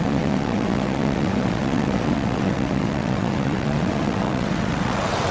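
Electric fans running: a steady, even rushing noise with a low hum underneath.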